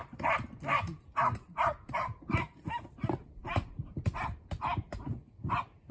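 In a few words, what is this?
dog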